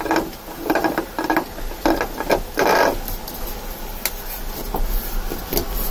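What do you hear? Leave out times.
Hand-handling noises around a narrowboat engine as a new filter is fitted: a cluster of clicks, knocks and rubbing.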